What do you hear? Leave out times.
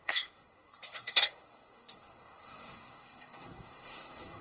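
Small metal parts clinking against the aluminium casing of a Yamaha XS650 engine as the oil pump is pressed onto its dowel.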